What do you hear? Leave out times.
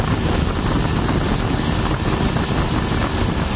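Motorboat engine running steadily while the boat is under way, with wind on the microphone.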